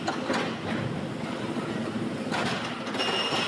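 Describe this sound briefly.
Sany excavator working broken rock: its diesel engine and hydraulics run steadily while the steel bucket scrapes and grinds through the rock pile.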